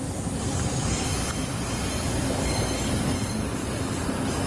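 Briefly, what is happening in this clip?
A train running along the track nearby: a steady, loud rumble of wheels on rails.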